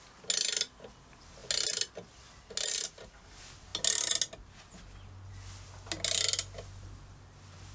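A 17 mm ratcheting combination wrench clicking as it is swung back while tightening the nut on a metal shear's pivot bolt. There are five short bursts of fast clicks, about a second apart, with the last one after a longer pause.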